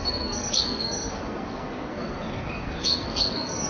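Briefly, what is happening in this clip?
Small birds singing: short high notes in repeated two- and three-note phrases, with a few sharp taps.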